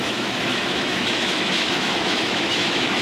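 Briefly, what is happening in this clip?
TranzAlpine passenger train and its shunting locomotive rolling slowly past along the platform.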